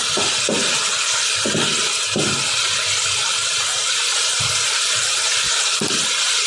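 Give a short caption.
Chicken strips, carrot, onion and green pepper sizzling as they fry in a non-stick pan, with a wooden spatula knocking and scraping against the pan as they are stirred.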